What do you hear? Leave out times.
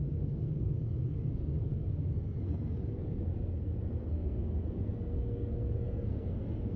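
Automatic car wash machinery running, heard from inside the car's cabin: a loud, steady noise, heaviest in the low end, with a faint steady hum.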